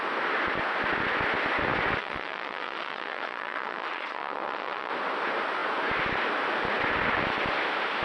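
Airflow rushing over the onboard camera microphone of a Mini Talon FPV plane in flight, a steady rush with gusty low buffeting that swells about a second in and again from about six seconds in. A faint steady hum from the plane's electric motor and propeller runs beneath it.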